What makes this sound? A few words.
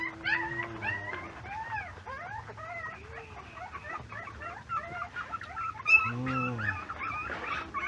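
puppy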